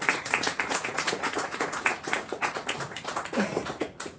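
A small audience applauding: many people clapping in dense, uneven claps that thin out near the end.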